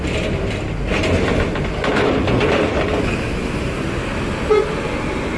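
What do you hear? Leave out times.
Bus engine running.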